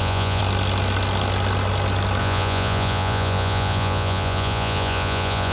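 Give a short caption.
Diesel tractor engine running steadily at an even speed, a constant low hum with no revving.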